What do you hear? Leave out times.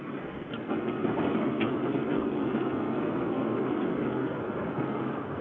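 Steady noise coming in over a telephone line from a dial-in caller's end, cut off sharply above the phone line's range, with a few faint ticks.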